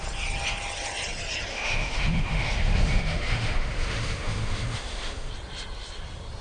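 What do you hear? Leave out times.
Sebart mini Avanti S jet model's 90 mm WeMoTec Midi Evo electric ducted fan, driven by a HET Typhoon motor, in flight.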